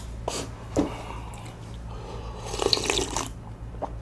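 Wet close-miked chewing and mouth sounds of a person eating. There are a few sharp clicks early on, then a denser, louder burst of wet slurping and smacking about three seconds in.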